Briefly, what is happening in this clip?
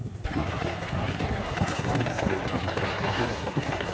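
Reindeer-drawn wooden sled moving over snow.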